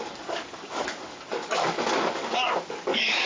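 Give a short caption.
Off-camera handling and rummaging noises in a small room: scattered knocks and clicks.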